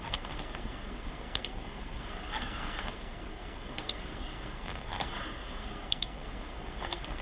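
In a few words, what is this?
computer mouse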